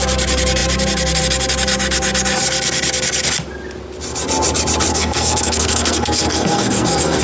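Rapid bristle-scrubbing strokes as a toothbrush scrubs paint-stripper residue off a die-cast metal model van body. They break off briefly about three and a half seconds in, then resume as rubbing strokes over the bare metal shell.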